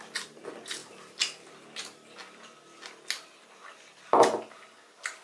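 Close-up, open-mouthed chewing and lip smacks, roughly two a second, as grilled squid and chicken with rice are eaten by hand. About four seconds in comes one louder thump, a small ceramic sauce bowl set down on the table.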